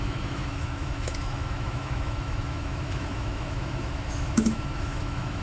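Steady low background rumble with a faint high whine, and a few small sharp clicks, the loudest about three-quarters of the way in, as metal tweezers are picked up off a work mat.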